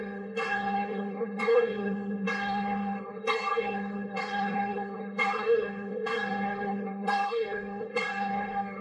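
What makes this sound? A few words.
church bell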